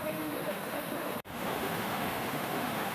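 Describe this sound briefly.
Floodwater rushing across a highway as a steady, noisy rush.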